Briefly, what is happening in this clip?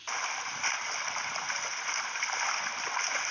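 Pool water splashing and churning under a swimmer's front crawl arm strokes and kick.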